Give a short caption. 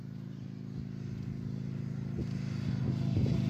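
Motorcycle engine passing on a highway at a steady engine note.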